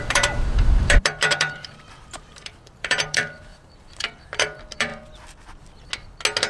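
Socket ratchet clicking in short runs while the wheel's lug bolts are loosened. A low hum stops about a second in.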